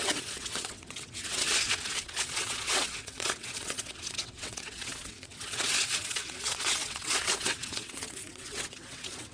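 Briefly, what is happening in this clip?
Plastic wrapping on 2024 Bowman baseball card boxes and packs crinkling and tearing in irregular bursts as it is opened by hand.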